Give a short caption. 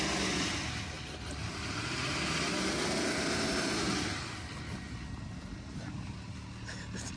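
Pickup truck's engine revving up and falling back in long surges while its tyres spin in mud: the truck is stuck and can't get traction, and the engine is repeatedly run up toward the rev limiter.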